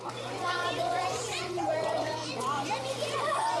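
Children's voices calling and chattering at play, over a steady low hum.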